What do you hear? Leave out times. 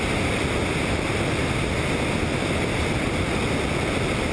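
Helicopter in flight, heard as a steady, unchanging rush of engine, rotor and air noise.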